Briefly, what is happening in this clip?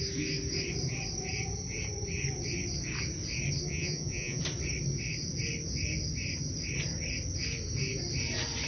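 Night insects chirping.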